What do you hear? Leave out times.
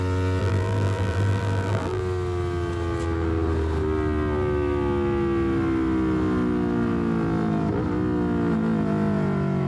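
Yamaha MT-03's parallel-twin engine running through an SC-Project full exhaust: the revs rise briefly.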